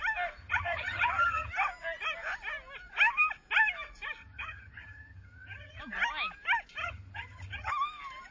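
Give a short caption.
A group of Siberian huskies on a stake-out cable line barking and yipping in a dense, continuous chorus of short high calls: sled dogs worked up while being harnessed for a run.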